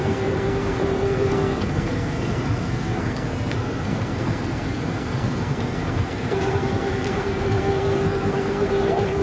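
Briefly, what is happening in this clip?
Motorboat engine running steadily, with a low rumble and water and wind noise.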